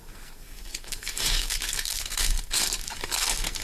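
A foil trading-card pack wrapper being torn open and crinkled by hand, starting about a second in, in a run of crackly rustles that peak near the end.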